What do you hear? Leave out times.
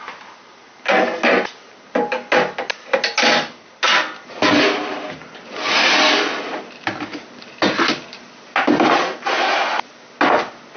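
Plastic storage canisters and bottles being set down and slid into place on a kitchen cabinet shelf: a string of short knocks and clacks with a few longer scraping slides.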